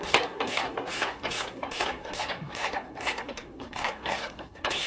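Ratchet wrench clicking in quick repeated strokes, a few clicks a second, undoing the 18 mm bolts on the sway bar's frame mounts.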